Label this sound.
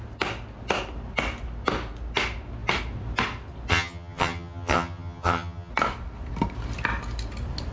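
knife batoning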